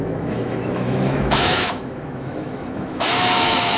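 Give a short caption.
Stanley and Porter-Cable 20-volt cordless drills boring holes into a wooden post. There are a few short bursts.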